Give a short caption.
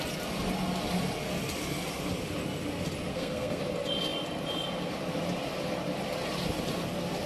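Riding in an open-sided rickshaw through city traffic: steady road and motor noise, with short horn toots from traffic a few times.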